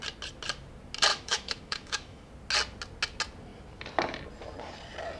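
Metal rasp grater being scraped and tapped to clear lime zest into a bowl: quick runs of short, scratchy strokes in three clusters, then softer rustling near the end.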